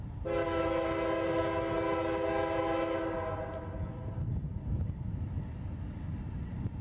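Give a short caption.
Diesel freight locomotives passing close by, with loud, steady engine and wheel-on-rail noise.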